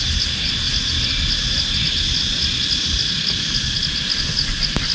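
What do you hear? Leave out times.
Chorus of insects shrilling steadily in a high band, with a fast even pulse in it, over a low rumble.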